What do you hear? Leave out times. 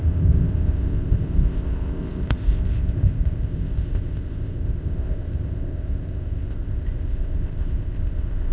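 Alfa Romeo 156 Cup race car driving slowly, heard from inside the cabin: a steady low engine and road rumble.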